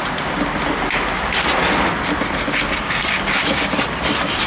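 Light rustling, scraping and clicking as a foam packaging tray and the small cabled parts of a helmet head-up display kit are handled and pulled out, with one sharp click about a second in.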